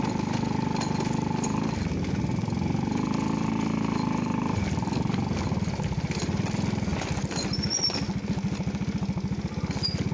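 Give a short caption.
Small motorcycle engine running steadily while riding a rough dirt road, its pitch rising and falling with the throttle.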